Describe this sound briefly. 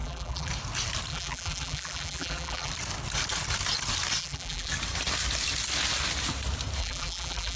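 Machete chopping at the stalk of a snake fruit (salak) cluster.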